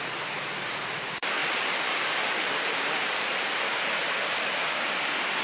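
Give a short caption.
Waterfall water rushing: a steady, dense noise with no pitch.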